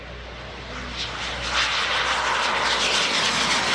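SubSonex mini jet's small TJ-100 turbojet engine taking off and passing low, a rushing hiss that grows steadily louder from about half a second in.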